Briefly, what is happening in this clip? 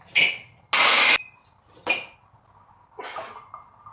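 A weightlifter breathing hard while pressing a heavy barbell overhead: a string of sharp, forceful breaths and gasps.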